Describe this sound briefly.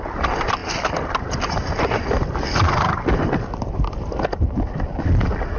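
Horse galloping.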